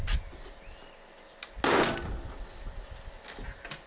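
A crowbar levering and knocking at a stripped washing machine's frame and drum parts. There is a knock just after the start, a single loud sharp crack about two seconds in that rings briefly, and a few lighter clicks near the end.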